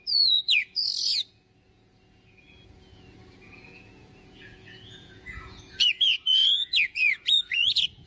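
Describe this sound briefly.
Oriental magpie-robin singing.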